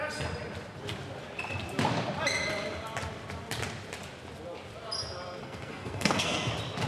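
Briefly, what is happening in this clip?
Futsal players shouting to each other in an echoing sports hall, with the ball being kicked and bouncing on the wooden floor.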